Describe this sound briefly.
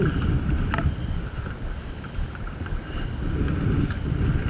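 Sea kayak being paddled.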